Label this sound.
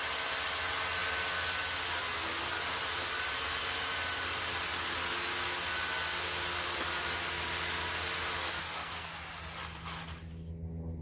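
electric chainsaw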